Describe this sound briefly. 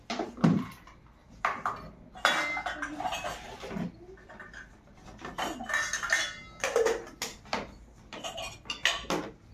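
Dishes and pots clattering and clinking: a run of irregular knocks and scrapes, some with a short metallic ring.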